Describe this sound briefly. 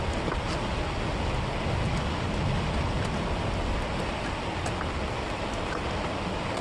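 Small wooden jigsaw puzzle pieces clicking and tapping lightly as they are handled and fitted into place, several sparse clicks over a steady hiss.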